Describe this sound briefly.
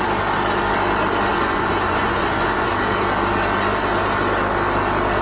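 Packing-line machinery running: the motor-driven cleated incline conveyor and its drive, a steady, even mechanical noise with several constant tones.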